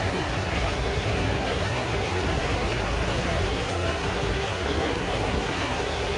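Steady rush of running water, an even hiss with no change.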